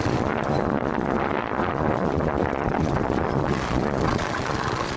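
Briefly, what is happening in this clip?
Small motorcycle engine running under way along a dirt track, with wind on the microphone.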